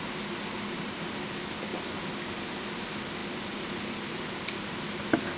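Steady background hiss with a faint low hum, and one faint click near the end.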